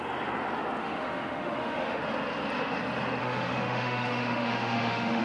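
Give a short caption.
Twin-turboprop commuter plane on approach passing low overhead.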